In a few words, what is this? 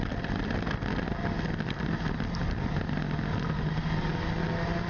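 race car engine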